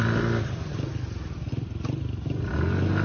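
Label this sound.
motorcycle engine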